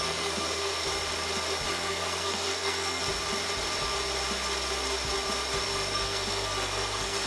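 Personal bullet-style blender running steadily, its motor giving a steady whine as it blends milk, chocolate and ice cubes into a milkshake.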